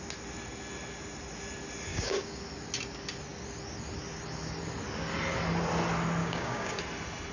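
TIG welder setup on a steel welding table: a steady electrical hum, one sharp metallic click about two seconds in and two lighter clicks just after, then a hiss that swells and fades near the end.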